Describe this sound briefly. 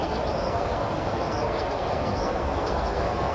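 Airbus A330 jet airliner's engines just after touchdown.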